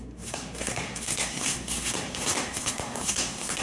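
A deck of large divination cards being hand-shuffled: quick papery snaps of cards slipping through the hands, starting about half a second in and repeating two or three times a second.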